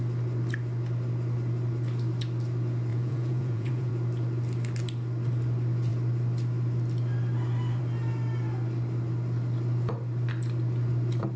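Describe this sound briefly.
A loud, steady low hum runs throughout. Under it are faint soft squishing sounds and small clicks as a pomelo's pith and segments are pulled apart by hand.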